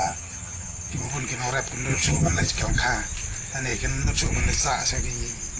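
A man talking, with a steady, high-pitched pulsing insect trill running behind his voice.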